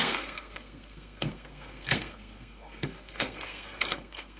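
Hand cutters snipping through the ends of rattan centre-cane basket stakes: a series of about eight sharp, irregularly spaced snips.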